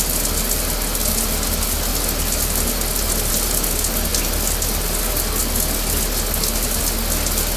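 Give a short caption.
Shower spray running steadily: a faint, even hiss of falling water.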